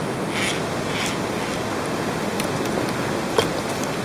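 Handling noise: two soft rustles in the first second or so and a single sharp click about three and a half seconds in, over a steady hiss.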